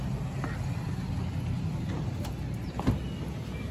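Low steady vehicle rumble, with a sharp click about three seconds in as a car door is opened.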